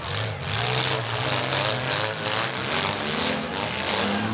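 Engines of six-cylinder demolition derby cars running and revving up and down, with a rapid, uneven pulsing.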